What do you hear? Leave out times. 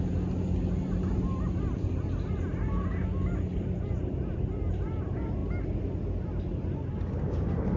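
Flock of geese honking in the distance, many short calls overlapping, over a steady low hum.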